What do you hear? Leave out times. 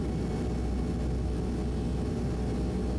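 Jet engines of a Boeing 757-200 running, heard from inside the cabin by the wing as the plane rolls on the ground.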